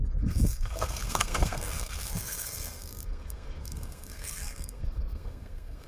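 A hooked freshwater drum thrashing and splashing at the water's surface: a long burst of splashing, then a second shorter one.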